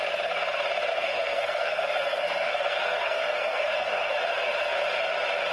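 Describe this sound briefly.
Twin ducted rotors of a model tilt-rotor aircraft running at a steady speed: an even, unchanging whir.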